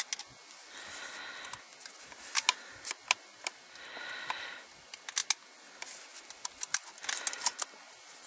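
Shotgun shells being pushed one at a time into the tube magazine of a Stevens 320 pump-action shotgun: a run of sharp metallic clicks at irregular spacing.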